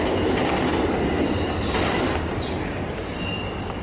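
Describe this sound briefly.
Amtrak passenger train led by a GE Genesis diesel locomotive passing at speed: the locomotive's low engine hum as it arrives.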